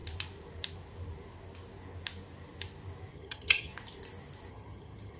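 Tempering seeds (mustard, cumin, nigella and sesame) crackling and popping in hot oil in a kadhai. Irregular sharp pops come a few each second, with a small burst about three seconds in and a loud pop near the end.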